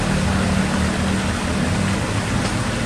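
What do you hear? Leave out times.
Steady rushing of water flowing down a shallow stream channel and over a small weir.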